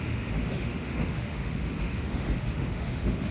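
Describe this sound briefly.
EN57 electric multiple unit running past along the platform: a steady rumble of wheels and running gear.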